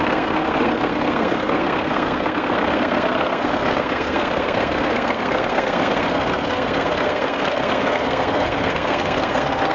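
Wheeled farm tractor's diesel engine running steadily close by, working its front loader as it lifts a load of straw.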